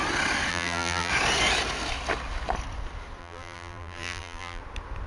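Brushless electric motor of an HPI Savage RC monster truck whining as it accelerates, the pitch rising over about two seconds. A few sharp knocks follow, the loudest near the end.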